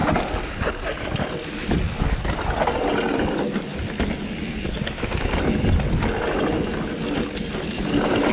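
Specialized Turbo Levo electric mountain bike rolling down a rough trail: steady tyre noise with many small knocks and rattles from the bike, and wind buffeting the microphone.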